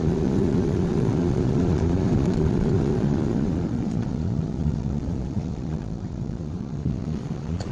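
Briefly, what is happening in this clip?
Car driving slowly along a dirt track, heard from inside the cabin. The engine runs with a steady note and the tyres crunch over the track.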